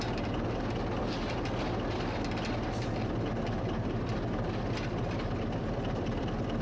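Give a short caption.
Forest-railway locomotive No. 132's engine running steadily, heard close up from on top of its bonnet, with a few sharp clicks and knocks scattered through.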